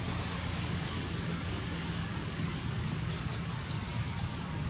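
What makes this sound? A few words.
background rumble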